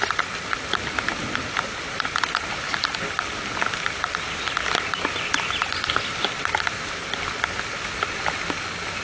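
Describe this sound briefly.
Light rain: scattered, irregular drops tapping sharply over a steady soft hiss.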